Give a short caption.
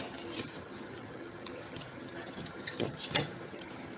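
Unboxing handling noise: a cardboard box and its inserts rustling and scraping, with scattered clicks and taps of small parts being lifted out and an aluminium M.2 heatsink being handled.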